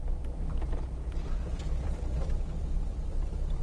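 A motor vehicle's engine and road noise: a steady low rumble with a constant hum.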